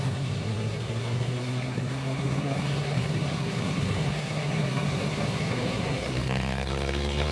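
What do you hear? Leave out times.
Rolls-Royce Merlin 22 V12 aero engine with propeller running on a test-stand trailer.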